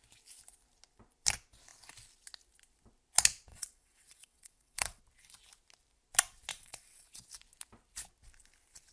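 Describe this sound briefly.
Hands poking, pressing and folding a thick, soft slime, making many irregular sharp pops and crackles as pockets of air in it burst.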